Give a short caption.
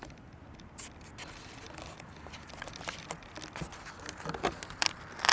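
Handling noise right at a small camcorder's microphone: fingers rubbing and scraping on the camera and its mount, with scattered clicks.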